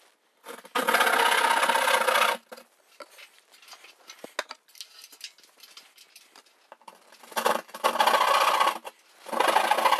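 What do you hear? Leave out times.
Hand jab saw sawing a round hole through a drywall ceiling.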